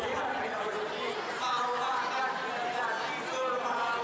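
Speech amplified through a microphone and loudspeaker, with the chatter of a large seated crowd.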